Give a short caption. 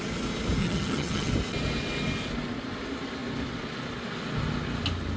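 Woodland Mills HM122 portable bandsaw mill running, its Kohler gas engine under load as the blade saws a board along a telephone-pole log.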